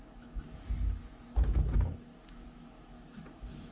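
Felt-tip marker writing on paper laid on a table, with scattered small taps and a dull thump about one and a half seconds in. Short, scratchy marker strokes follow near the end.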